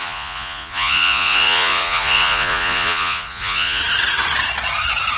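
Electric motor of a Carrera RC Mario Kart toy car whining as it drives. The whine starts about a second in, rises and falls in pitch with the throttle, and drops out briefly past the middle.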